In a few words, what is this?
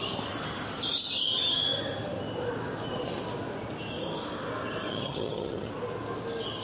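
songbird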